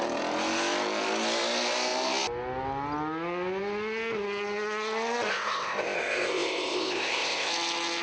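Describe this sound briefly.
Honda RC213V MotoGP racing motorcycle's V4 engine.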